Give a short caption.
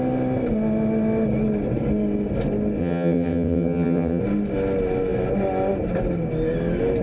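Renault Clio rally car's engine, heard from inside the cabin, pulling hard on a tarmac stage.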